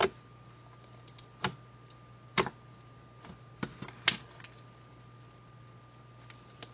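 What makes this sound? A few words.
slime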